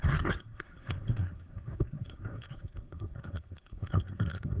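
Wind buffeting a helmet-mounted action camera's microphone, a low rumble broken by irregular knocks and clicks as the helmet and camera shift.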